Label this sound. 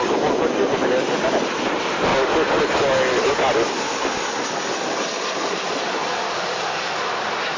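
jet engine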